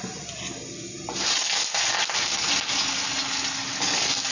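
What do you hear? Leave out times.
Diced potatoes going into hot mustard oil in a kadai.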